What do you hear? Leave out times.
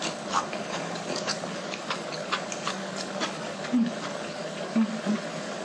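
Eating sounds from a hotpot meal: scattered clinks of chopsticks against a glass dish and the pot, with slurping and chewing, over a steady background hum.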